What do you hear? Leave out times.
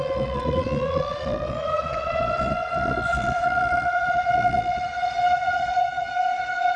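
A siren sounding continuously. It holds a steady high note.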